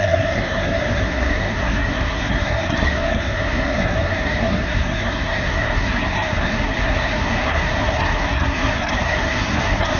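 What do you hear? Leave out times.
Inside a running MTR East Rail Line MLR (Metro-Cammell) electric train: loud, steady rumble of wheels and running gear, with a strong traction-motor whine whose two tones rise slowly in pitch as the train gains speed.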